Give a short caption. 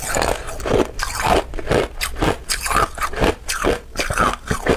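A person biting and chewing a chunk of hard white ice: close crunching made up of a dense, continuous run of sharp cracks and crackles as the ice breaks between the teeth.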